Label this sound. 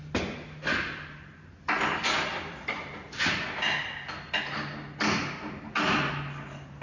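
metal parts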